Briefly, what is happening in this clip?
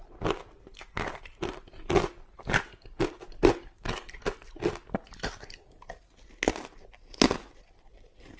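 A person biting and chewing thin slabs of matcha-powdered ice.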